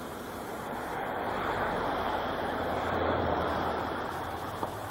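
A road vehicle passing, its engine and road noise swelling to a peak a little after the middle and then fading.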